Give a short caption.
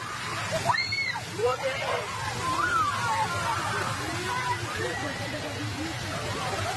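Agitated shouting and screaming of children and adults around a burning bus.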